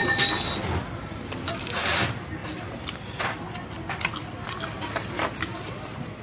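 Eating by hand from steel bowls of pakhal (rice soaked in water) and fried fish: fingers pulling at the fish and working the wet rice, making small wet squishes and drips, with scattered clicks and taps and a short ringing clink near the start.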